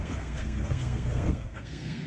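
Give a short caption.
Small boat's engine running with splashing water and wind noise.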